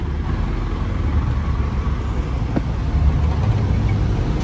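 Isuzu Elf box truck's diesel engine running as the truck pulls away, a steady low rumble. A brief click sounds nearly three seconds in.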